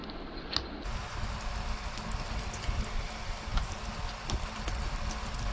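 Two people eating fried noodles with forks: scattered light clicks and scrapes of metal forks against plates, with chewing and slurping.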